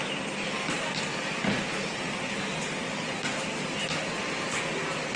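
Steady outdoor background noise with scattered sharp clicks and one louder knock about one and a half seconds in.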